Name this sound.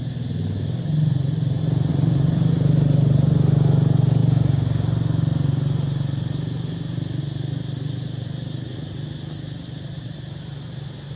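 vehicle engine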